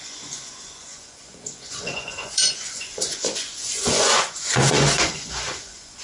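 Small metal valve-train parts from a stripped cylinder head being handled and set down: light clinks, a sharp click about two and a half seconds in and a louder clatter around five seconds in.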